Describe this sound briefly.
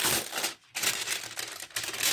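Packaging around a diary rustling and crinkling in short bursts as it is handled.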